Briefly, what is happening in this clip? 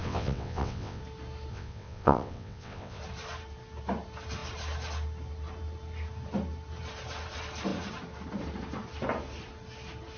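Scattered light knocks and taps from painting tools being handled at the easel.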